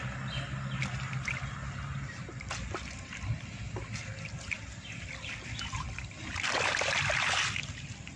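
River water sloshing and trickling, with small knocks and a louder splash lasting about a second near the end; a low steady hum sits underneath at the start.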